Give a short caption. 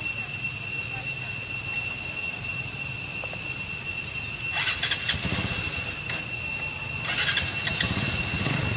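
Steady high-pitched insect drone holding two even tones.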